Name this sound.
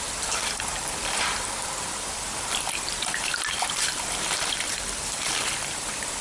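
bird bathing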